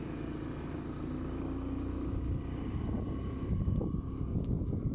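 Motorcycle engine running as the bike rides along, its pitch rising a little about two seconds in as it gathers speed. Wind buffets the microphone through the second half.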